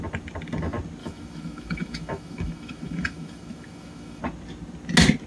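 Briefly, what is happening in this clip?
Handling noise from a phone tripod being assembled: irregular small plastic clicks, taps and rattles as a part is fitted to the tripod head.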